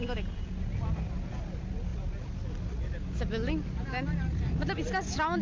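Steady low rumble of city street traffic, with a voice speaking in snatches over it about halfway through and near the end.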